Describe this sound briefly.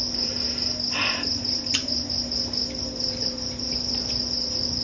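Crickets chirring steadily at a high pitch, over a low steady hum. A few short clicks and mouth smacks come from eating rice with the fingers off a plate.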